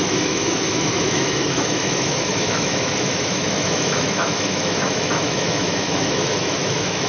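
Candy front-loading washing machine running with a drum full of foam, a steady churning water-and-machine noise. The machine is in a suds lock, held back by excessive suds.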